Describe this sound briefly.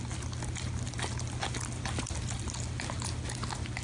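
German Shepherd licking and smacking creamy peanut butter off a metal spoon: faint, irregular wet clicks and smacks of tongue and jaws.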